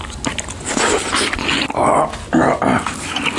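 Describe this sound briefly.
Long slurping sips of a drink from a paper cup.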